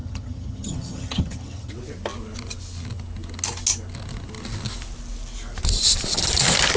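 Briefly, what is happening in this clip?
Close handling and rummaging noise: irregular rustling and crinkling with light clatters and clicks.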